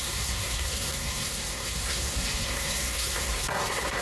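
Sliced onions sizzling in hot oil in a pot, a steady frying hiss with a louder burst of sizzle near the end.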